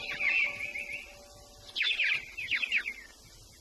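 Birds chirping in two bursts of quick falling chirps, the louder burst about two seconds in.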